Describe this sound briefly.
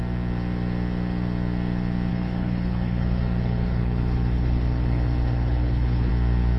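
Steady low electrical hum with a faint buzz above it, one pitch held throughout.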